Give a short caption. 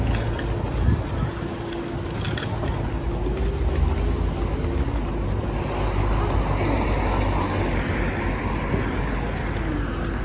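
Town street ambience heard while walking: a continuous rumble of road traffic with cars passing, over a steady low hum.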